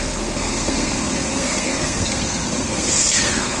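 Steady, soft hiss of water moving in a running aquarium, even and unbroken.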